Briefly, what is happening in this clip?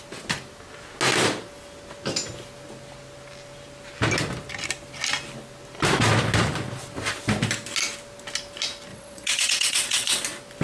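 Metal hydraulic-cylinder parts and hand tools knocking and clinking on a steel workbench.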